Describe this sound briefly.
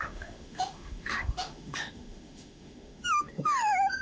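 A young pet animal crying.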